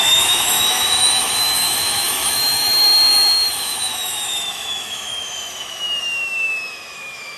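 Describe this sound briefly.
Solar T62-32A small gas-turbine engine whining at high speed at the top of a start cycle.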